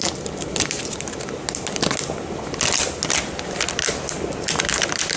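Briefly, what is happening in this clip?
Plastic package of imitation crab sticks being opened and handled.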